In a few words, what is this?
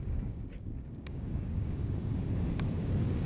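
wind noise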